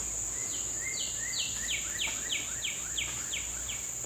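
Northern cardinal singing a run of downslurred whistled notes, about three a second, resuming about a second in after a short pause. Under it runs a steady high-pitched insect drone.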